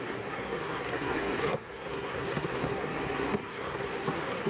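Pork chunks for carnitas frying in a large aluminium pot of hot fat, the fat bubbling and sizzling steadily. Two sharp clicks break in, a little under two seconds in and again about three and a half seconds in.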